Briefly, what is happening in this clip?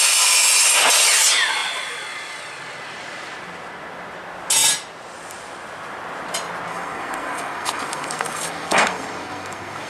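Electric drop saw cutting through a treated-pine sleeper.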